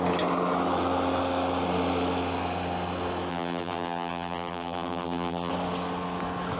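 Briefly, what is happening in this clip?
Mowrator S1 battery-electric remote-controlled lawn mower running with its blade spinning.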